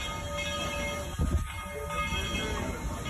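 Small steam locomotive running slowly toward the listener, a steady low rumble with high tones that come and go. A sudden low thump about a second in is the loudest sound.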